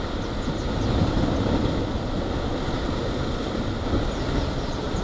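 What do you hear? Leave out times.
Kilauea fissure lava fountain jetting: a loud, steady, deep rushing noise.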